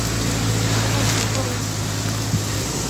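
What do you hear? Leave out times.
Storm noise from a hurricane: a steady rush of wind and rain over a low, steady engine hum, as heard from a vehicle moving along the street.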